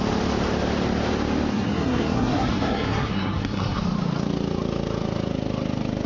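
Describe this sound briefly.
Rental go-kart engine heard from onboard the kart, running hard and rising and falling in pitch as the throttle opens on the straights and lifts into the corners, several times over.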